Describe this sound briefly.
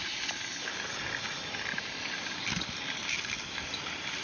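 Shark vacuum cleaner running steadily while its crevice tool sucks up grit, beads and coins, which clatter and crunch as they rattle up the wand in quick irregular clicks.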